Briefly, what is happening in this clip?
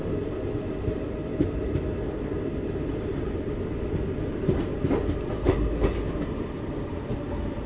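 Indian Railways passenger coach running along the track, heard from the coach doorway: a steady rumble of wheels on rail with a steady hum.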